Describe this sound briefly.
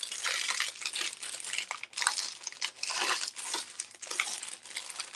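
Crinkling and rustling of packaging, irregular crackles and rustles throughout, as a costume-jewelry necklace is unwrapped and handled.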